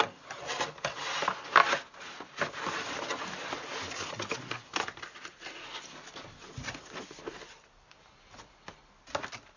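Paper and cardboard rustling, with scattered light knocks, as software boxes, manuals and disc packs are handled; the sharpest knock comes about one and a half seconds in and it goes quieter near the end.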